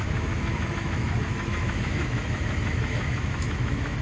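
Car engine running steadily with an even low rumble.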